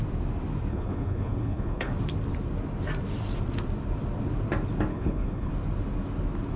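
Food sizzling on a griddle over a steady low rumble, with a handful of sharp clicks of metal utensils in the middle.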